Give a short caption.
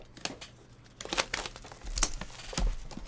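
Plastic wrap crinkling and tearing while a cardboard trading-card box is handled and a plastic-wrapped aluminium card case is slid out.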